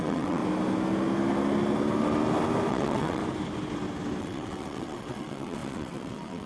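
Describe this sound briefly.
Aprilia Tuono V4 motorcycle's V4 engine running hard at track speed.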